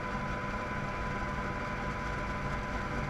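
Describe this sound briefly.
Mosquito ultralight helicopter in flight, heard from its open cockpit.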